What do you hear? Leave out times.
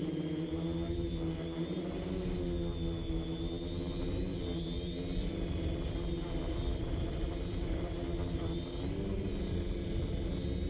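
DJI Flamewheel F450 quadcopter's electric motors and propellers running steadily in flight, heard close up from a camera on the drone itself: a loud buzz with a high whine on top whose pitch wavers up and down as the motors speed up and slow.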